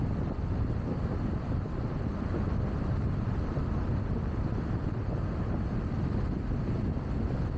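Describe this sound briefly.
Steady low road noise of a car driving at speed on asphalt, tyres and wind heard from inside the car.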